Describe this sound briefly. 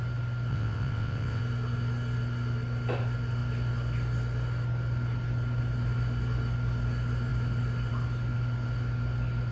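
Small electric motor of a tumbler spinner running steadily, a low hum, turning a freshly resin-coated tumbler so the wet epoxy levels out.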